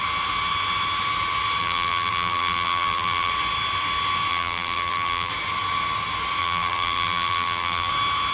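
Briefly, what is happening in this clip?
A B-52H bomber's eight TF33 turbofan engines running at idle power: a steady high-pitched whine over a broad rush of jet noise.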